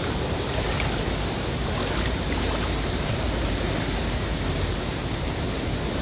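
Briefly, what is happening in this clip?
Steady wash of shallow water lapping at the shoreline, with a low rumble underneath and a few faint clicks.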